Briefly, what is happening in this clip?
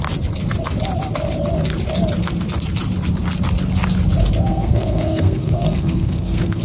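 Guinea pigs chewing raw carrot slices, with many small, sharp crunches scattered throughout and short, soft guinea pig calls now and then.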